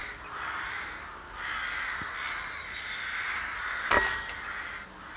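Crows cawing, then about four seconds in a single sharp crack of an air rifle shot.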